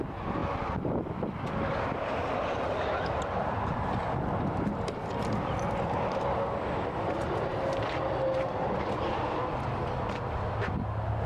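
Kenworth T800's Cat C-15 diesel engine idling steadily with wind on the microphone, its low hum growing stronger near the end as the engine is approached. A few light knocks and clicks from the hood being handled.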